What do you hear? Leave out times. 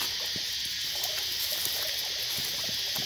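Steady high hiss of bush ambience, with scattered light crackles and ticks of dry leaf litter and grass being disturbed.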